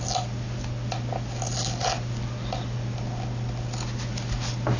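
Sticky adhesive being peeled and picked off the plastic base of a small streaming box by fingers: a few short tearing rasps, the loudest about a third of a second in and around two seconds in, over a steady low hum.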